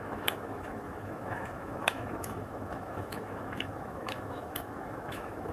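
Close-miked chewing of a mouthful of rice and chicken: soft, irregular wet mouth clicks and lip smacks, the sharpest a little over one and a half seconds in, over a steady low background hiss.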